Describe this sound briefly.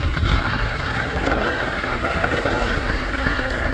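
Wind rushing over an action camera's microphone and tyres rolling over a dirt trail while riding a mountain bike, with a few sharp clicks and rattles from the bike.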